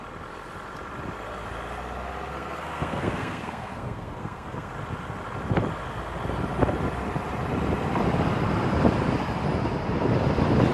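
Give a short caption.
Car driving.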